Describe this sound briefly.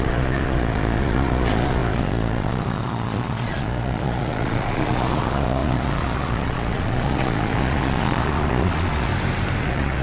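Self-propelled forage harvester running under load, its diesel engine and chopping head cutting silage corn and blowing it into a truck driving alongside.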